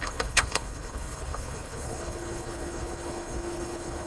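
BSR record-changer turntable running at 45 rpm with a low, steady rumble. It is running fast. A few light clicks come in the first second, and a steady tone comes in about two seconds in.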